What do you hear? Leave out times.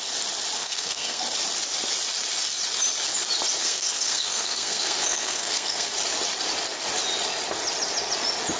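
Birds chirping in quick, high-pitched calls.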